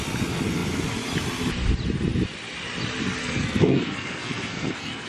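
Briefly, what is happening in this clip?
Wind buffeting a handheld camera's microphone.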